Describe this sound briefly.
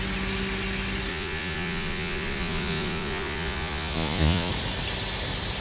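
Steady low rumble of motor vehicle noise.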